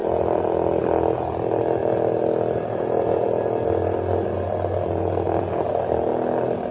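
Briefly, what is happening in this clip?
Small vibrating bug toys, cheap Hexbug Nano knock-offs, buzzing steadily as their vibration motors run.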